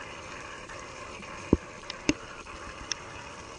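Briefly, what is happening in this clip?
Muffled underwater ambience: a steady hiss with a faint hum, broken by a few sharp clicks and knocks.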